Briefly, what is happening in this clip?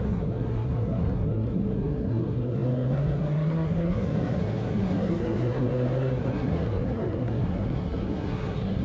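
Dirt-track sportsman modified race car's engine under racing load, heard from on board. The pitch climbs and drops again and again as the car accelerates and lifts around the oval.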